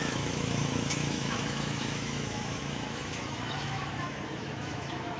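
A steady low engine hum runs throughout, with a few faint clicks over it.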